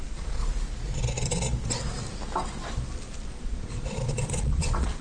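Large tailor's shears making a series of short snips into fabric, cutting notches into the folds along a tweed jacket's front edge.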